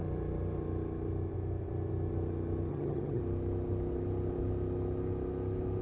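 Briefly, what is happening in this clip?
2024 Honda NC750X's parallel-twin engine and exhaust running steadily while the bike is ridden, the engine note stepping to a new pitch a few times as the revs change.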